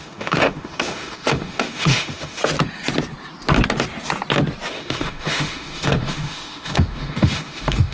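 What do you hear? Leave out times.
Wood-grain trim strip on a BMW E53 X5 door panel being pressed and tapped into its plastic clips by a gloved hand: a string of irregular knocks and clicks as it seats.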